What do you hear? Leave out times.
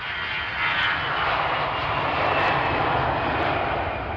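Jet engines of an Airbus A320-family airliner at takeoff power as it rolls past and lifts off.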